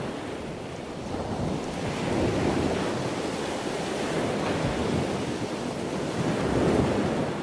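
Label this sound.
wind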